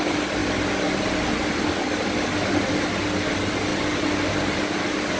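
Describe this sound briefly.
Steady machine hum with a constant low tone, running evenly in the room background.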